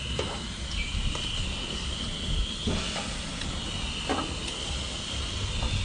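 A palometa being turned over on a gas grill: a few light clicks of the turner against the hot grate over a low burner rumble. A steady high insect drone runs throughout.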